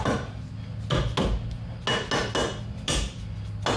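Hammer tapping a steel CalTracs traction-bar bracket to seat it over the leaf spring and line up the bolt hole: about ten sharp, ringing metal-on-metal taps at an uneven pace.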